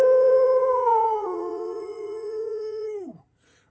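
A man imitating a wolf howl with his voice: one long held "ooo" note that steps down a little in pitch partway through, then slides down and stops about three and a half seconds in.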